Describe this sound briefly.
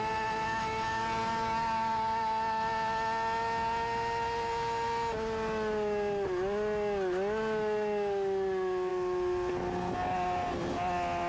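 2009 Kawasaki ZX-6R's 600 cc inline-four engine at high revs on track, heard from on board.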